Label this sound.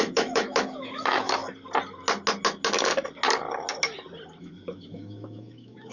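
chisel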